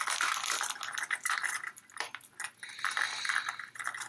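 Hard plastic crankbaits and their treble hooks clicking and clattering against the compartments of a clear plastic tackle box as the lures are handled and one is worked loose. Near the end a man's voice hums a short held note.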